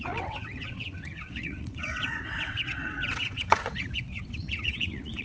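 Chickens clucking and chirping in quick, repeated short calls, with a single sharp knock about three and a half seconds in.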